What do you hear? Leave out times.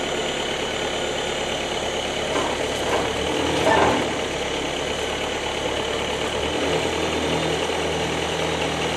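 Portable band sawmill's engine running steadily.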